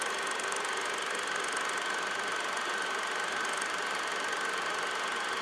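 Film projector running: a steady mechanical whir with one high, steady whine.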